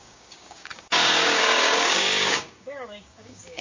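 An electric drill-driver running in one loud burst of about a second and a half, starting and stopping abruptly, as it drives a screw.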